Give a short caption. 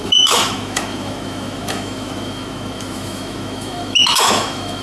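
Capuchin monkey giving short, high squeaky chirps that slide in pitch, about twenty in all, mixed with sharp clicks as it handles a plastic bottle and twists off its cap. A steady low hum and a faint high steady tone run underneath.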